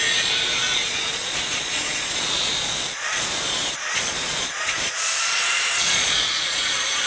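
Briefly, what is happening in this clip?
Angle grinder with a thin cutoff wheel cutting a slot into a steel plate: a continuous harsh grinding hiss, broken a few times by brief dips as the wheel lifts from the cut.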